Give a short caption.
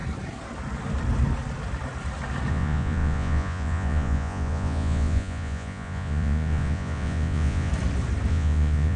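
Yamaha outboard motor running steadily at trolling speed, with wind rumbling on the microphone and water washing past the boat.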